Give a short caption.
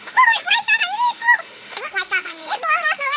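Fast-forwarded voices of two women chattering and laughing, sped up into high-pitched, warbling squeaks over a faint steady hum.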